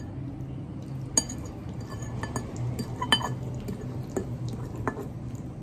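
Metal fork clinking and scraping against a ceramic bowl as noodles are twirled, with several sharp clinks, the loudest about three seconds in. A low steady hum sits underneath.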